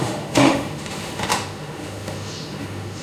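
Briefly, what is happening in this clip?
Irregular knocks, clicks and scrapes of a knife peeling and cutting a pumpkin, with chunks set down on a steel plate.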